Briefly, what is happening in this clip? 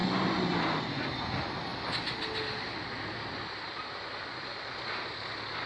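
Heavy truck's diesel engine passing close.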